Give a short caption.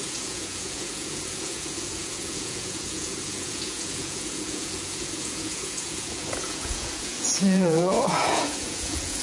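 Scattered household knocks and bumps.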